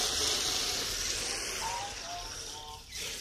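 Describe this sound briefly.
RC drift car driving off and sliding its tyres across asphalt.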